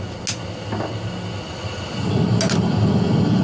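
Propane camp burner being lit: two sharp igniter clicks, about half a second and two and a half seconds in, then the burner catching with a steady rush of gas and flame that grows louder.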